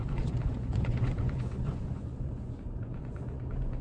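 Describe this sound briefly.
Car driving along a road: a steady low rumble of engine and road noise, holding level throughout.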